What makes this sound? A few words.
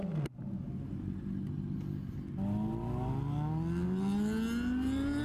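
motorcycle engine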